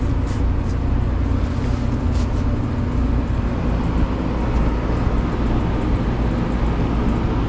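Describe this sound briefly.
Steady low hum of pizza-shop kitchen machinery, with scattered knocks, scrapes and clicks as a pizza is cut with a long knife and cardboard pizza boxes are handled and closed.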